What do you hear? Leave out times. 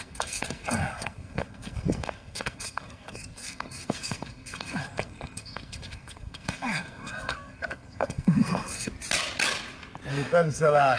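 Irregular sharp knocks of a ball being struck and bouncing during a rally, mixed with footsteps on the court.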